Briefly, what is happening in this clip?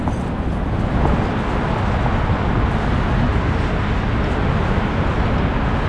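City street ambience.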